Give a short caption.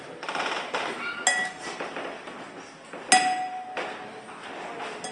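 Clinks and pings from something small being struck, each leaving a short clear ringing tone.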